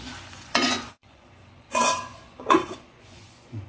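Metal spatula clanking against a kadai while mango pickle pieces are stirred, with a sharp clank about a second in. Then two ringing metal clinks come about two and three seconds in as the steel lid goes onto the pan, and a softer knock follows near the end.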